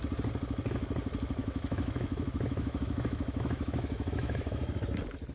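ATV engine running steadily under way, a rapid even pulse of exhaust beats, dipping briefly about five seconds in.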